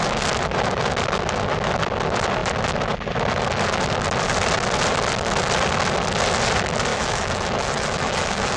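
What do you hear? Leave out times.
Strong wind buffeting the microphone in a loud, steady rush, the wind strong enough to blow a waterfall back up its cliff.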